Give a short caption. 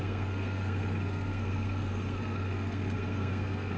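Case IH Magnum tractor's diesel engine running steadily at road speed, a strong, even low hum heard from the driver's seat.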